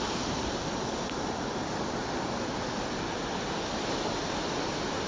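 Ocean surf breaking and washing up a sandy beach: a steady rush of waves.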